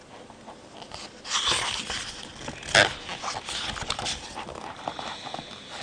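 Paper pages of a large activity book being turned by hand, rustling in irregular bursts, with the sharpest page flip about three seconds in.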